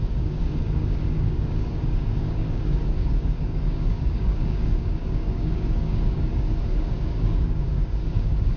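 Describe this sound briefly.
Steady low rumble of a car being driven, heard from inside the cabin: engine and tyre noise on wet pavement.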